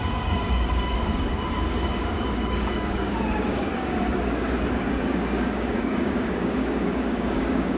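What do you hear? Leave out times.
MARTA subway train running into an underground station.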